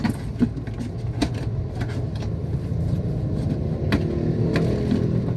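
A full-face motorcycle helmet and its cardboard box being handled, making scattered short clicks and knocks, over a steady low rumble.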